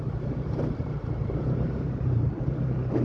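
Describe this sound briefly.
Small motorcycle engine running at low road speed with a steady low hum.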